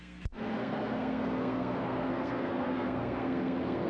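CB radio receiver hissing with open static between transmissions, a faint steady hum under it. A sharp click about half a second in, as the microphone is released, and another at the end, as it is keyed again.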